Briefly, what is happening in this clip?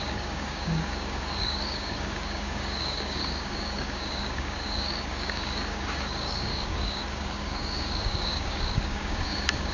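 Insects singing outdoors.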